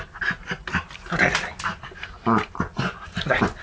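A dachshund making short, irregular vocal sounds and scratching and knocking as it paws and mouths a whole watermelon.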